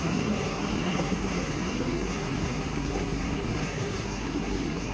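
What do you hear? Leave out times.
XPT power car's diesel engine running loudly as the train moves off past the platform, a steady engine drone with the carriages following. It eases off slightly as the power car draws away.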